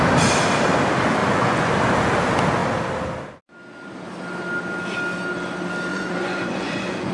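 General Electric 65-ton center-cab diesel switcher running close by, a loud, dense rumble of engine and rolling stock. It cuts out suddenly about three and a half seconds in, then returns quieter and more distant, with a low steady hum and a steady high tone lasting a couple of seconds.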